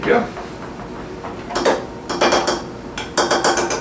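Quick clinks and rattles of lab glassware and utensils, coming in two bursts in the second half, as a funnel is handled in the neck of a glass Erlenmeyer flask.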